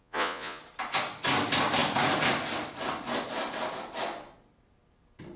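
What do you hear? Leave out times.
Ratchet wrench clicking in two long runs as the fender bolts of a car are undone, with a short metallic ring between them and a few single clinks of the tool.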